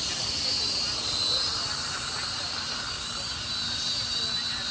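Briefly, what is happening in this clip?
Small toy quadcopter's electric motors and propellers whining as it hovers and skims low over concrete, the thin whine wavering up and down in pitch as the throttle changes, over a steady background hiss.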